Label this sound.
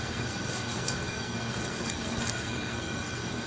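knife scraping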